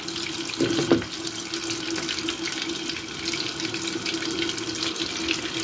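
Butter sizzling in a hot frying pan: a steady hiss with many small crackles and pops, over a steady low hum.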